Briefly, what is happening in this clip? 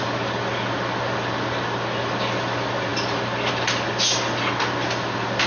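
Steady hiss and low hum of pans simmering on a gas range's lit burners, with a salsa being brought to a boil.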